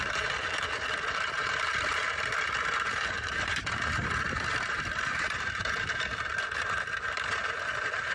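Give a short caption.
Hoverboard with a go-kart attachment being ridden: its electric hub motors whine steadily over the noise of the small wheels rolling on asphalt.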